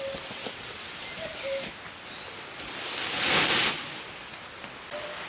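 A large bundle of freshly cut leafy branches dropped onto the ground, a loud rustling crash of leaves and twigs rising to a peak about three seconds in, over a steady outdoor hiss.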